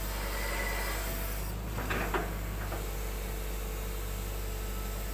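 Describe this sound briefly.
Hydraulic excavator's diesel engine running steadily with a low drone, heard from the cab, under a hydraulic whine that rises and falls as the boom and bucket move. Occasional knocks and clanks come as the bucket scoops and spreads mud while cleaning a ditch.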